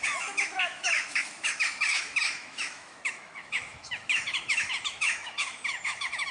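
A group of western jackdaws calling: many short calls in quick succession, overlapping, while males squabble over females. The calling thins out and stops just before the end.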